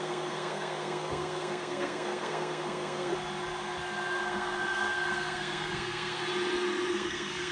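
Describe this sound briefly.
Electric stand mixer running steadily at medium-high speed, about 7, whipping a marshmallow filling of gelatin and hot sugar syrup.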